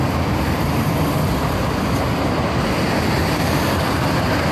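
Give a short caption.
Road traffic beside the pavement: a steady hum of cars.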